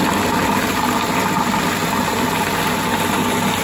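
Electric food processor running steadily, its blade chopping a full bowl of chilli peppers, carrots and garlic into a coarse hot pepper mash.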